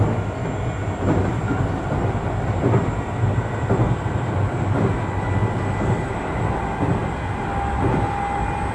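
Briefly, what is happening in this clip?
Keio 8000 series electric train running at speed, heard from inside the car: a steady low rumble with wheels knocking over rail joints, and a thin whine from the Hitachi SiC inverter and traction motors that climbs slowly in pitch as the train gathers speed.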